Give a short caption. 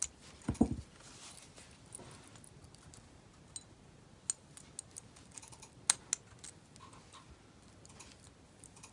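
Glass seed beads and a metal box clasp of a peyote-stitch beaded cuff clicking and rattling as it is handled and fastened on a wrist.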